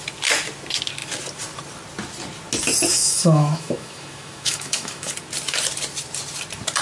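Small handheld paper punch snapping through white cardstock with one sharp click about half a second in, followed by smaller clicks and taps of paper and craft tools handled on a desk and a short rustle of paper.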